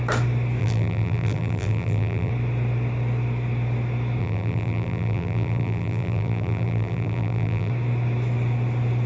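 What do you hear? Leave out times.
A steady low hum runs under everything.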